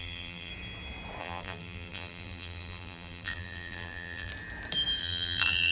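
Film score of chime-like bell tones. A few high ringing notes are held and overlap, then more notes are struck in quick succession from about three seconds in, growing louder toward the end.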